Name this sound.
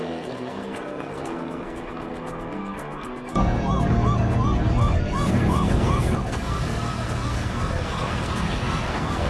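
police siren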